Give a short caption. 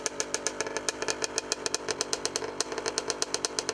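Honda CR85RB's 85cc two-stroke single idling steadily through its stock exhaust, with a rapid, even popping.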